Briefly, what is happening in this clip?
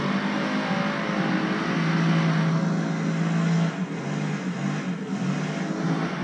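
Leaf blower engine running under throttle with a rush of air, its pitch and loudness rising and falling as it is worked.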